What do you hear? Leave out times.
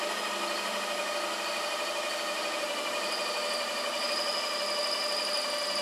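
Cordless drill running steadily under load, boring a bolt hole through a PVC pipe.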